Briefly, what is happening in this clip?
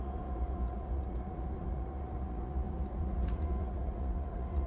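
Inside a Van Hool TX16 Alicron coach on a Scania K360EB4 chassis on the move: a steady low rumble of engine and road noise with faint, slowly drifting whining tones.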